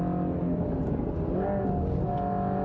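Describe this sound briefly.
Mercedes-AMG GT Black Series twin-turbo V8 under hard acceleration on a racing lap.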